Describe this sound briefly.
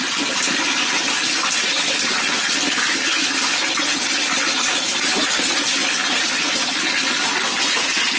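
A stream of water pouring steadily into an inflatable paddling pool, with light splashing in the water.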